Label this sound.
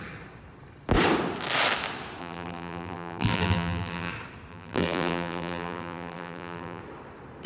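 fireworks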